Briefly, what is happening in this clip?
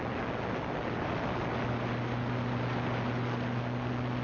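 Steady rushing wind noise on the onboard microphone of a flying quadcopter drone.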